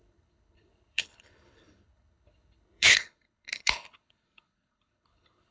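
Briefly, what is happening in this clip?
Soft chewing.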